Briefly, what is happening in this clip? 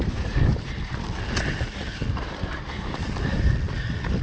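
Enduro dirt bike running under way, a rough low rumble with wind buffeting the microphone.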